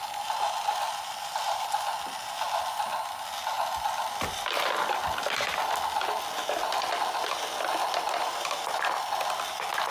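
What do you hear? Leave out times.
Battery-powered toy train running along a wooden track with a steady whir.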